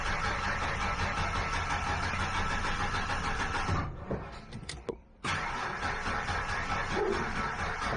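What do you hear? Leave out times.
Starter cranking a first-generation Ford Explorer's 4.0 L V6 in three tries, each cut off sharply.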